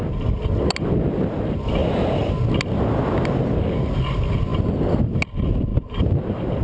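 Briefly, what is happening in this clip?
Wind rushing over the microphone of a camera mounted on a Skyscraper spinning thrill ride as the seat swings through the air, a loud steady rumble with brief dips now and then.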